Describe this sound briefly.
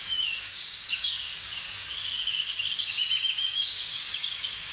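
Recorded birdsong nature track: many small birds chirping in quick, overlapping calls over a steady background hiss.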